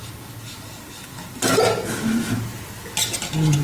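Brief rustling and scraping of hands working a plastic propeller and a metal tightening rod on a quadcopter motor's prop nut, in two short bouts after a quiet start. A faint murmur of a voice comes in near the end.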